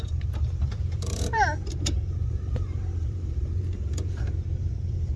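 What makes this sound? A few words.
car engine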